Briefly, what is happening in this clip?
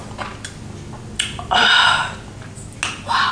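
Cola being drunk from a glass mug: small sharp clicks and gulps of swallowing.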